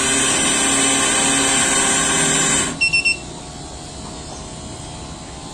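Sanitary napkin vending machine dispensing: its mechanism runs with a steady whir for about three seconds, then cuts off and gives three quick high beeps as the napkin drops into the lit collection slot.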